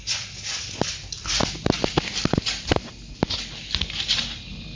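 Chihuahua chewing a chicken bone among crumpled tissue paper: a run of sharp crunches and clicks, thickest between about one and four seconds in, with light paper rustling.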